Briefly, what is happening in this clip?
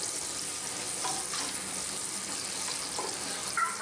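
Sliced onions and green chilies sizzling steadily in hot oil in a frying pan, stirred with a wooden spatula.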